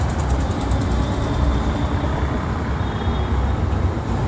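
Steady rumble of road traffic on a main road.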